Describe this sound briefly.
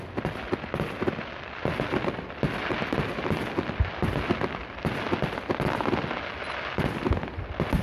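Aerial fireworks bursting: repeated booms of shells with dense crackling stars.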